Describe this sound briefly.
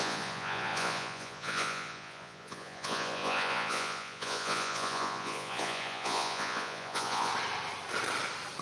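Pickleball play: paddles striking the hard plastic ball in short sharp pops, many times over, with people talking throughout.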